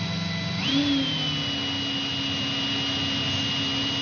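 Cordless drill motor running steadily, spinning a homemade magnetite-resin ferrite slug on a bolt against sandpaper to grind it down. About a second in, the motor's whine jumps up sharply and settles at a higher pitch.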